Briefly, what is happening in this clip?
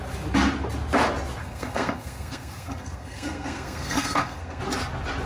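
Galvanized steel buckets knocking and clanking as they are handled and rubbed inside with a rag, in a string of sharp irregular metallic knocks.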